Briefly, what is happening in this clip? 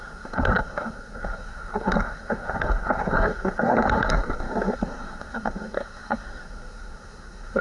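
Knocks and rubbing from an action camera on a hand-held selfie stick, picked up through the camera body while skiing.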